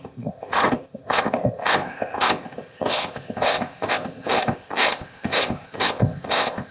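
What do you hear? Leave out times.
Ratchet wrench clicking in quick runs with short pauses while the nut of a rear suspension arm bolt is worked loose.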